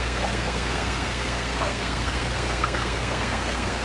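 Steady rain falling, with a couple of louder drops about one and a half and two and a half seconds in.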